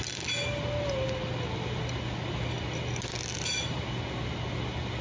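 Metal spoon and fork clinking against a ceramic plate in two short flurries, one at the start and one about three seconds in, over a steady low hum.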